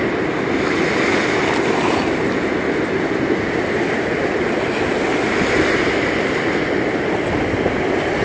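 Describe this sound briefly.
Low sea surf washing onto a sandy beach: a steady rushing noise that swells a few times as waves break, with wind buffeting the microphone.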